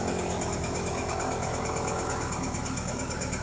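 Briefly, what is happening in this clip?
Threshing machine running steadily as straw is fed into it: a constant mechanical hum and whirr with a high whine.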